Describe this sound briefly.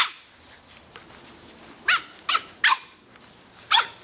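A 3½-month-old Boston Terrier puppy barking at a soccer ball in play: about nine short, high-pitched barks at uneven intervals, several coming in quick runs of two or three.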